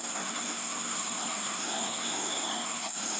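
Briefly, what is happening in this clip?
Night-time forest insects chirring in a steady, high-pitched chorus.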